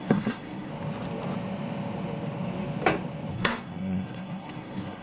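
A few light knocks and clinks as things are handled on a counter while a drink is prepared: one just after the start and two close together about three seconds in, over a steady background hum.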